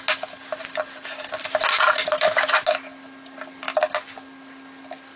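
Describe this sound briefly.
Masking tape being pulled off the roll and cut with a utility knife on wooden workpieces, with the wood handled on the bench.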